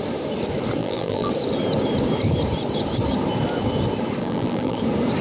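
Outdoor ambience: insects chirping in regular high pulses, a little under two a second, over a low steady rumble. A bird gives a quick run of chirping notes a second or two in.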